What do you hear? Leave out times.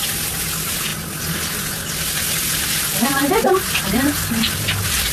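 Steady hiss of shower water running.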